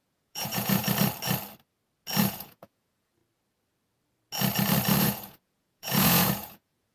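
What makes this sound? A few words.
sewing machine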